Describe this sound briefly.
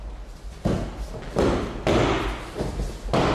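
A series of heavy thuds as aikido practitioners are thrown and take breakfalls on the training mats.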